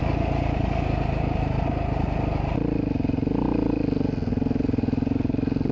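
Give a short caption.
Dirt bike engine running under throttle while being ridden.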